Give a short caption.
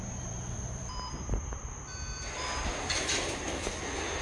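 A Carrera McLaren M20 slot car lapping a plastic slot-car track: its small electric motor whines and its tyres and guide rumble in the slot.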